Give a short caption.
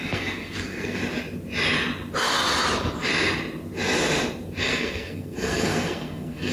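A woman panting hard, quick heavy breaths in and out, winded from climbing many flights of stairs.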